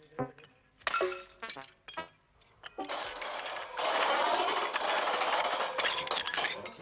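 Porcelain teacups and saucers clinking in a few separate knocks, then from about three seconds in a dense, continuous clatter of crockery that gets louder about a second later and eases off near the end.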